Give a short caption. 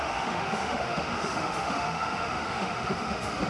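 Waratah double-deck electric train running into the platform with steady wheel and rail noise. Its motor whine falls in pitch as it slows.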